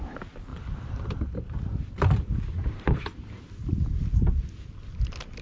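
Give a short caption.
Knocks and low thumps of fishing gear being handled in a small boat.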